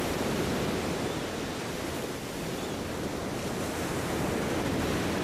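Seaside ambience: wind rumbling on the microphone over the steady wash of ocean surf, a low hiss that rises and falls a little.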